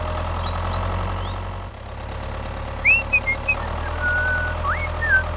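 Tractor engine idling: a steady low drone that dips briefly about one and a half seconds in, then carries on. A few short, high chirps come over it in the second half.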